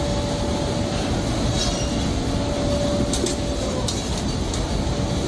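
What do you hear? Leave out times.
Steady running noise of food-processing plant machinery and conveyors.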